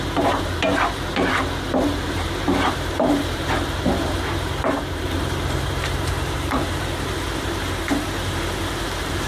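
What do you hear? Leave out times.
Spatula stirring and mashing elephant foot yam masiyal in a nonstick frying pan.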